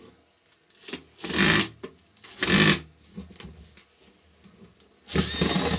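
12-volt IZOM cordless drill driver running in three short bursts, the middle one the briefest, as its bit works a stubborn rusted screw loose from a metal fan housing.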